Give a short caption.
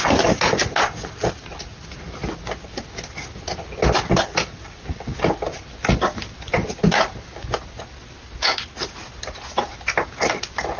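Scattered small clicks, taps and rustles of hand-assembling a gaming chair: a hex key working a bolt at the metal backrest bracket while parts are handled.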